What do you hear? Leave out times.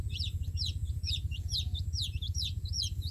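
Baby chicks peeping.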